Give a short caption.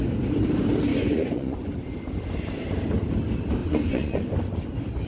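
Long freight train of double-stack container cars passing close by at speed: a steady heavy rumble with wheels clicking over rail joints at intervals and a faint wheel squeal now and then.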